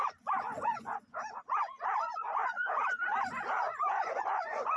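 A team of Alaskan sled huskies barking and yipping, several dogs at once in rapid, overlapping calls several times a second.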